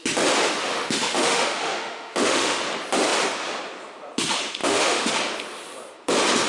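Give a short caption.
Aerial fireworks display.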